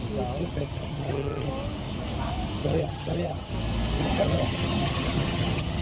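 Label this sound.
motorcade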